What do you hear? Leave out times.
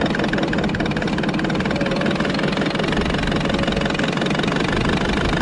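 Boat outboard motor running steadily at low speed.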